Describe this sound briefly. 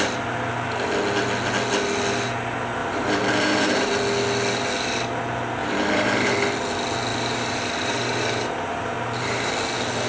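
Woodturning gouge cutting a spinning wood spindle blank on a lathe, a steady hiss of the roughing cut over the lathe's hum.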